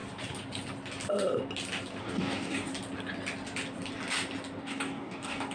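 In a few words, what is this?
hiccups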